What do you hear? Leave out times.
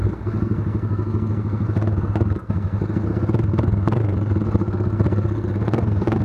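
Z200S motorcycle's exhaust, fitted with an aftermarket SC Project muffler on a 51 mm elbow, running steadily under way.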